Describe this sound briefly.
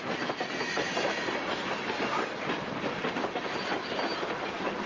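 Covered hopper grain cars rolling past, their wheels clicking over the rail joints.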